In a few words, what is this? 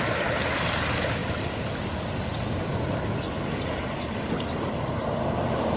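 waves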